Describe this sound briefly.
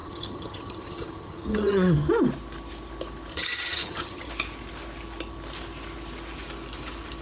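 Eating a large burrito.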